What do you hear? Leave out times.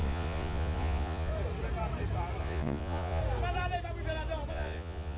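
Heavy diesel engine of a tracked excavator running steadily with a low, even rumble, under a crowd of voices talking and calling out.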